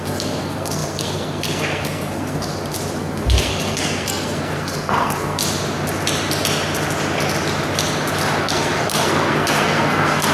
Water drops and moving objects.
Minidisc recording from 1999.
25 February, ~14:00